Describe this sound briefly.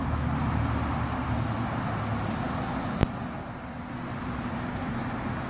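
Steady hum of distant road traffic.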